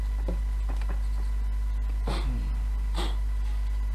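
A steady low hum throughout, with four short breathy noises from the person filming, the two clearest about two and three seconds in.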